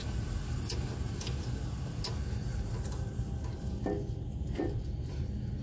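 A ratchet with an 8 mm socket working a nut on a truck starter's cable terminal: a handful of separate metallic clicks, the loudest near the end, over a low steady rumble.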